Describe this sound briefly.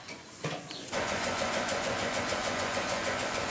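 Artisan 5550 industrial leather sewing machine, fitted with a speed reducer, top-stitching leather boot tops: the motor and needle run in a steady rhythm of stitches.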